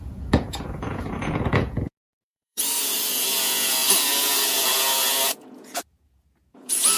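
Cordless drill with a spade bit boring into pine, running twice with a steady whine: once for about three seconds, then again with a quick spin-up about two-thirds of the way in. A quieter scratchy noise with a few clicks comes first.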